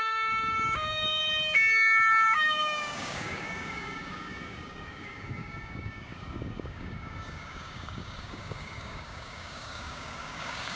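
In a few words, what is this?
siren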